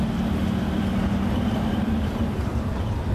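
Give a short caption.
Small waves washing onto a beach at the water's edge.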